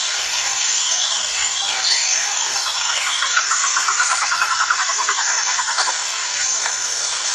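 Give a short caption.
Nature ambience of insects and birds.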